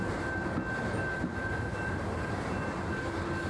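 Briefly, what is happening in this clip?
Coal hopper cars of a freight train rolling past on the rails: a steady rumble and clatter of wheels on track, with a steady high-pitched squeal.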